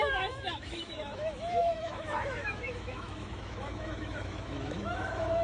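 Voices of several people talking and calling over one another, no words clear, over a steady low background rumble.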